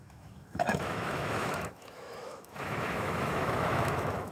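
A person blowing hard on glowing wood coals piled on a camp baking pan's lid, stoking the top heat. Two long blows, the first about a second long and the second nearly two seconds, with a short pause between.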